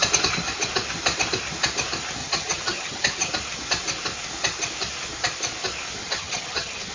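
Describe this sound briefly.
Stuart Twin Victoria model twin-cylinder steam mill engine running, its exhaust beats and moving parts making a rapid, regular ticking.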